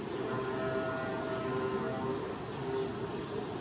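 Steady workshop background noise, an even hum and hiss, with a faint steady humming tone in the first half.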